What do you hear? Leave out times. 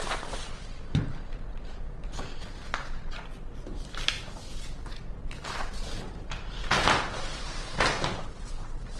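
Sheets of printed paper rustling as they are handled and turned over, in short irregular swishes.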